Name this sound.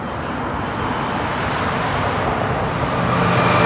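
traffic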